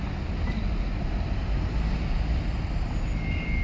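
Road traffic at a level crossing: a steady low rumble of cars, with a faint brief high tone near the end.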